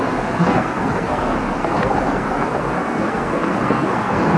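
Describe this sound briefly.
Steady wash of the sea against a rocky shore.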